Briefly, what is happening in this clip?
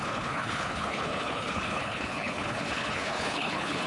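Fire truck siren winding up.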